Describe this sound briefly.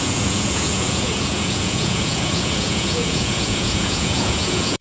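A steady high-pitched chorus of cicadas.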